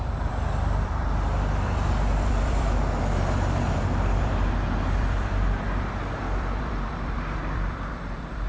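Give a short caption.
Portable gas stove's burner running under a pot of tom yum broth, a steady low rumbling noise.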